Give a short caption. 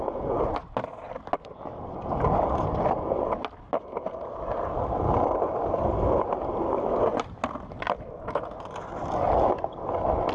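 Skateboard wheels rolling on a smooth concrete bowl, a steady rolling noise that swells and fades in waves as the rider carves up and down the walls. Many sharp clacks of the board and trucks cut through it.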